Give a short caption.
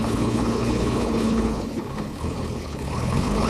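JCB 3DX backhoe loader's diesel engine working under load as the machine drives into a sand pile, scoops and lifts its front bucket, its pitch rising and falling several times as it is revved. Short high beeps sound now and then over the engine.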